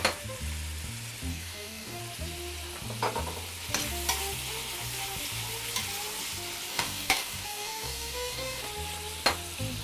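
Cubes of meat sizzling as they are seared in a stainless steel stockpot, stirred with metal tongs that scrape and knock sharply against the pot several times.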